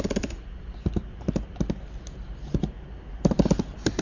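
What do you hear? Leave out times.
Computer keyboard being typed on: short, irregular keystroke clicks in small clusters as a number is entered into a spreadsheet cell.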